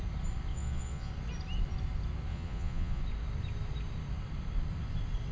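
Wind rumbling on the microphone, with a few faint bird chirps over it; the sound cuts off at the end.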